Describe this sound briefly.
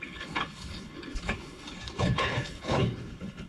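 Hand tools clinking, scraping and knocking on the metal of a tractor's exhaust manifold as it is bolted back on with new gaskets.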